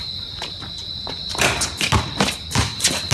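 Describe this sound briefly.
Basketball dribbled on a concrete driveway.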